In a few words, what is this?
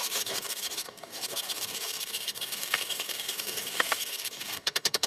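hatchet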